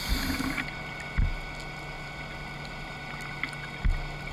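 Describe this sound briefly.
Scuba diver breathing through a regulator underwater.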